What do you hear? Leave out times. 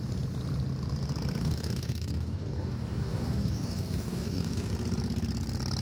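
A long column of motorcycles riding past one after another: cruisers, touring bikes and scooters running together in a continuous engine rumble, with individual bikes' engine notes falling in pitch as they pass close by, several times.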